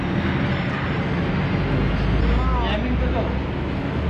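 A steady, loud roar with a low rumble, mixed with people's voices in the background.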